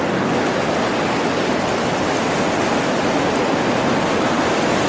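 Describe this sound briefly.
Seawater rushing and spilling over low lava-rock ledges into tide pools.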